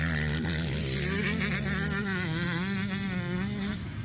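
Motocross dirt bike engines running and revving. Their pitch rises and falls, wavering most between about two and four seconds in.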